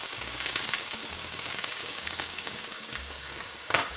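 Chicken breasts searing in olive oil in a stainless steel frying pan over medium-high heat: a steady sizzle with scattered small crackles, and one sharper pop near the end.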